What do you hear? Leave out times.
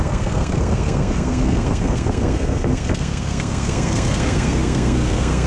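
Racing kart engine heard from on board at speed, its pitch rising and falling as the throttle opens and closes through the corners, with wind on the microphone.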